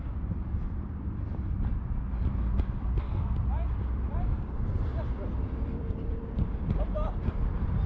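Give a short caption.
Wind rumbling on a chest-worn action camera's microphone while its wearer runs on an artificial-turf football pitch, with scattered knocks of footfalls and indistinct shouts of players in the distance.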